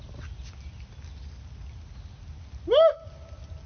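A single short, loud animal call about two and a half seconds in, rising in pitch, over faint outdoor background.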